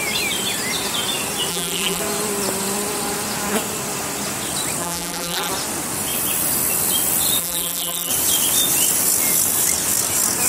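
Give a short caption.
Meadow insects trilling in high, rapidly pulsing stretches.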